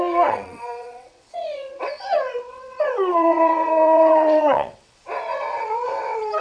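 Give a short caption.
A husky–German shepherd mix howling along with recorded dogs howling, several voices at different pitches overlapping in long howls that mostly slide downward in pitch, broken by short pauses.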